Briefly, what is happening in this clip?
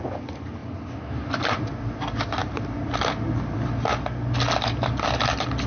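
Handling a clear plastic storage box and the small items in it on a desk: irregular clicks, knocks and rattles, in two busy clusters.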